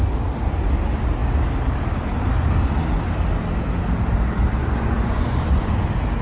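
Steady low rumble of outdoor urban ambience, with road traffic in the distance.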